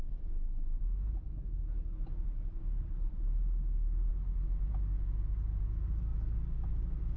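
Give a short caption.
Hino truck's diesel engine running steadily under way, heard from inside the cab.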